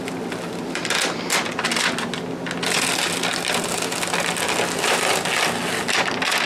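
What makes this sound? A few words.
plastic film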